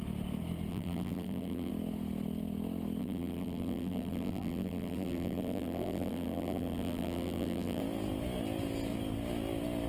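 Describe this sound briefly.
Dirt bike engine running hard at riding speed, heard from on the bike, its revs rising and falling with the throttle.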